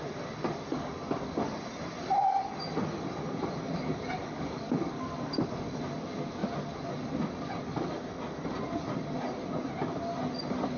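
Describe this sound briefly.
Steam-hauled auto coaches on the move, heard from an open carriage window: wheels run over the rail joints with a clickety-clack and a squeal that comes and goes. The train is pulled by GWR 6400 Class pannier tank no 6412.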